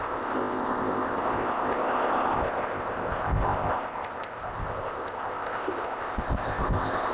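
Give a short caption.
Surf washing onto a pebble and sand shore.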